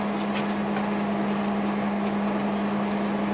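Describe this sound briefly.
Cabin noise of a single-deck city bus under way.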